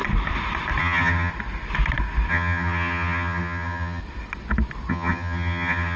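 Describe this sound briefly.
Wind rushing over an action camera's microphone in paraglider flight: a steady rush with low buffeting rumble, broken by scattered clicks and knocks.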